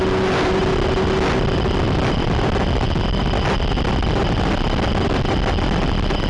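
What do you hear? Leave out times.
Loud, steady rushing noise with faint steady high tones, carried on the analogue FPV video link's audio.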